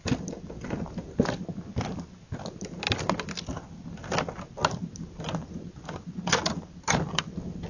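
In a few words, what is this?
footsteps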